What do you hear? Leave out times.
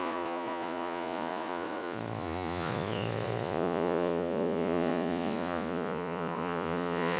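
Several GT race car engines running hard on a circuit, their notes falling and rising as the cars lift, brake and accelerate through the corners.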